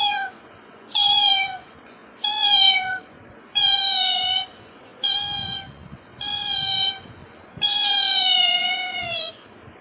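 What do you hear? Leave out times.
Cat meowing over and over: two drawn-out, falling meows.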